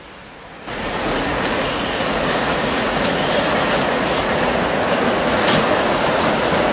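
LGB garden-scale model of a class 99 narrow-gauge steam locomotive running through snow on its track, a steady rattling running noise that starts suddenly about half a second in.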